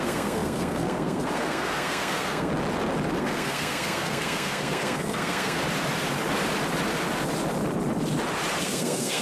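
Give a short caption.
Wind rushing over the microphone of a camera riding down a groomed ski slope, mixed with the steady hiss of edges sliding on packed snow. There are a few brief louder surges.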